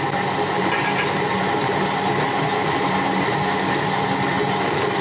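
KitchenAid stand mixer running steadily, its beater churning cake batter in a stainless steel bowl.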